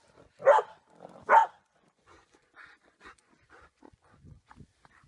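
A dog barking three times, about a second apart, followed by quieter short sounds.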